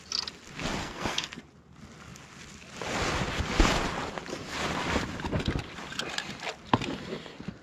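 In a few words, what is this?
water splashing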